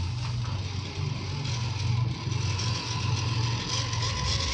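Electric motor and geared drivetrain of a 1/10-scale RC Jeep Rubicon crawler running as it crawls over dirt and stones: a steady mechanical whirr with a faint whine, growing louder over the few seconds.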